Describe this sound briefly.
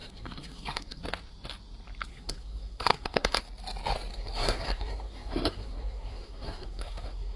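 Frozen blocks of shaved ice being bitten and chewed close up: a dense run of irregular, crackly crunches, with a few louder bites now and then.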